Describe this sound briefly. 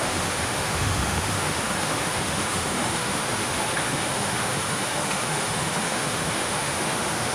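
Steady rushing of water flowing in a drainage ditch.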